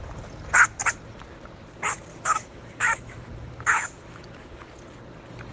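Honey badgers snorting as they fight: about six short, harsh snorts in quick succession between about a half and four seconds in.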